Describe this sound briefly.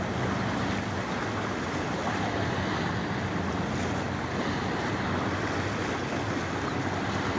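Steady wind and rushing water noise.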